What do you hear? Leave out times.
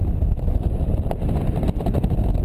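Airflow buffeting a camera microphone on a paraglider's riser in flight.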